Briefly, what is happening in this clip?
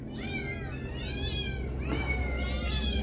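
Kittens meowing over and over, in high-pitched, rising-and-falling meows that often overlap one another.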